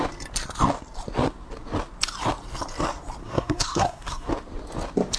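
A person biting and chewing a large block of soft white ice, a close-set, irregular series of crisp crunches and crackles.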